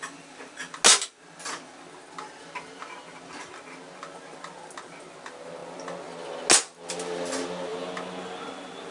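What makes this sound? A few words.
air pistol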